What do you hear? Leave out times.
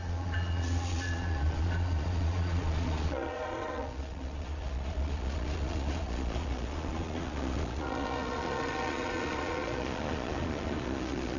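Freight train's BNSF diesel locomotives passing close with a loud, steady engine rumble, the horn sounding five blasts.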